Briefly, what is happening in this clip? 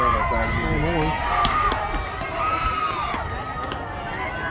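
Softball players' high-pitched voices calling and chattering across the field.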